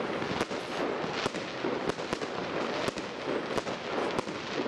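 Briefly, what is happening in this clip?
Fireworks display: many sharp bangs and crackles following one another in quick succession, over a continuous dense wash of noise.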